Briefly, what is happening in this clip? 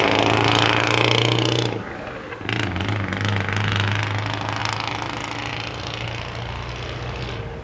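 A Scania 144L's V8 diesel with open exhaust pipes approaches and drives close past.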